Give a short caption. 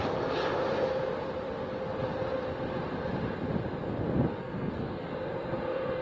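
Boeing 737-800 jet engines on final approach passing close by.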